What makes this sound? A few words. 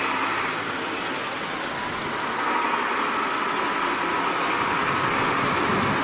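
outdoor ambience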